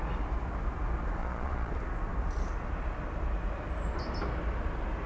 maribor hillside panorama
the sounds of a city under construction reverberate around the valley and are recorded from the top of one of the hills that overlook it
22 November, ~12:00